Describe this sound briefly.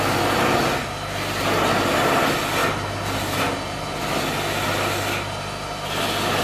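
Wood lathe motor running steadily while a hand-held turning tool cuts a spinning wooden spindle, the rough cutting noise coming and going in short, irregular strokes.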